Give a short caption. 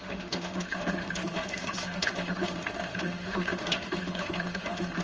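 Kitchen tap running steadily into the sink, with scattered light clicks and taps.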